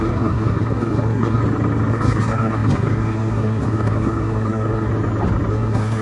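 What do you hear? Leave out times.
Steady engine idle: a low, even drone with a constant hum above it. It is the engine sound that goes with the RC excavator as it digs soil.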